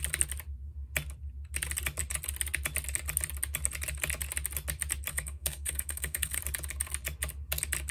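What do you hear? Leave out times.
Fast continuous typing on a Womier K66 hot-swap mechanical keyboard with unlubed Gateron Blue clicky switches: a dense clatter of key clicks.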